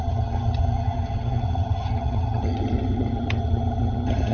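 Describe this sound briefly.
Steady low hum and whir from the small cooling fan of a 54.6 V e-bike battery charger.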